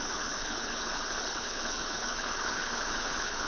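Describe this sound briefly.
Hot air rework station blowing a steady hiss of hot air onto a replacement MOSFET, reflowing the solder to seat it on the board.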